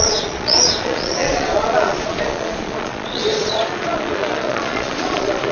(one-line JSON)
{"title": "Asher St, Acre, Israel - Alley in Acre", "date": "2018-05-03 11:25:00", "description": "Alley, Horse, Tourist, Hebrew, Arabic, English, birds", "latitude": "32.92", "longitude": "35.07", "altitude": "9", "timezone": "Asia/Jerusalem"}